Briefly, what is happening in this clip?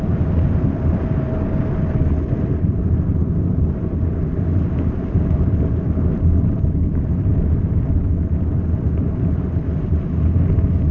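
Wind buffeting an action camera's microphone as a mountain bike rolls along a loose gravel track, the tyres crunching and rumbling over the stones, with a faint steady whine underneath.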